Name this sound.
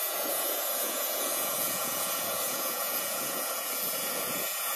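torch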